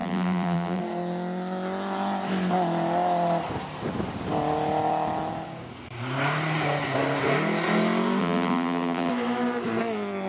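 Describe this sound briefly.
Rally car engines at full throttle on a gravel stage, their pitch climbing and dropping again and again with gear changes and lifts as the cars pass one after another.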